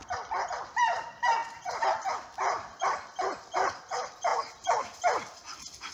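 Russian hounds baying in full cry on a hare's trail, short ringing yelps coming about twice a second.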